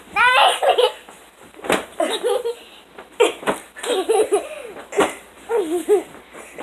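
Young girls laughing and giggling in bursts during a pillow fight, with about five thumps as the pillows strike.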